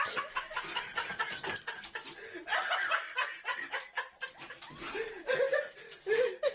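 Laughter in repeated snickering, chuckling bursts.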